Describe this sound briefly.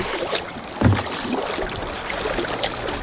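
Choppy sea water washing and slapping against the bow of a sea kayak as it is paddled, with wind buffeting the microphone. Irregular sharp slaps of water against the hull stand out from the steady wash.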